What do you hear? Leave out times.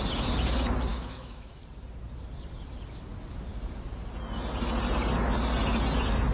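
Outdoor woodland ambience: a high insect drone and bird chirps over a broad rushing noise.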